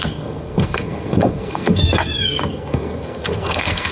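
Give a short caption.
Clicks and knocks of the pickup's door and keys.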